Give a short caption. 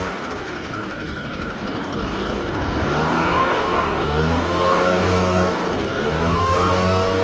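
Garbage truck engine running.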